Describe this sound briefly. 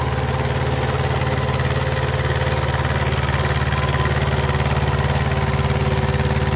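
Engine of a Dando Terrier tracked drilling rig running steadily while the rig works.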